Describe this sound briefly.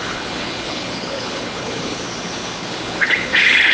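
Birds giving short, sharp calls now and then, about five in all.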